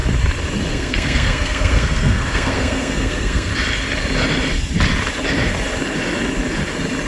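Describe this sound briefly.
Mountain bike riding down a dirt downhill trail: a steady rumble of wind and tyres with the bike rattling, and a few sharper knocks along the way.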